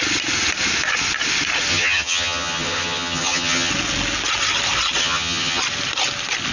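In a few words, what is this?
frying oil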